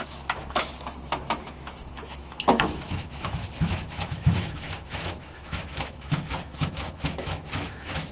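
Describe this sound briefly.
Heavy-nap paint roller rolling thick rust encapsulator paint over a steel car floor pan: a repeated tacky rubbing and scraping as it goes back and forth.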